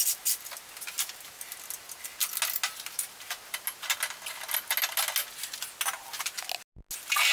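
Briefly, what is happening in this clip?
Hand ratchet clicking and metal tools and bolts clinking while unbolting the alternator, in irregular bursts of quick ticks and clinks, broken by three brief dropouts.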